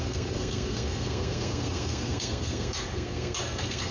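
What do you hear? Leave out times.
Metal teppanyaki spatulas clicking and scraping on a flat steel griddle as food sizzles.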